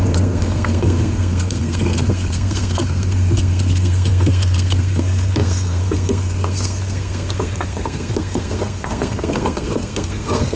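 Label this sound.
soldering iron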